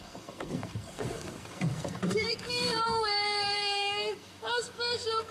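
A high voice singing long, steady held notes, starting about halfway through. Before that, a few faint knocks.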